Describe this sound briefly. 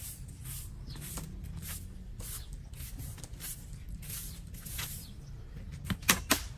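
Plastic-bristle broom sweeping a concrete pavement in short, irregular scraping strokes.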